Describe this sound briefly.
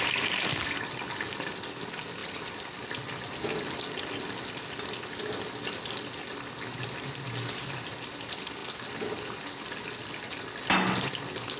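Chicken curry simmering and bubbling in a metal pot.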